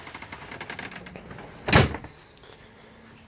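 Shuffling and rustling of someone taking off their shoes at a trailer's entry steps, then one sharp thump about one and a half seconds in, followed by a faint steady hum.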